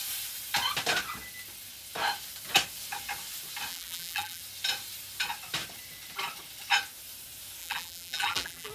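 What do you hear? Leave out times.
Food sizzling in a frying pan while a rubber spatula stirs and scrapes through it in irregular strokes.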